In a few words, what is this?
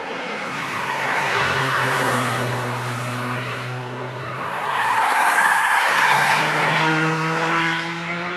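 car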